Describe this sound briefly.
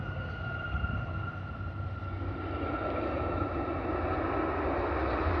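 Airbus A320neo's jet engines on the landing roll: a steady high whine slowly sinking in pitch.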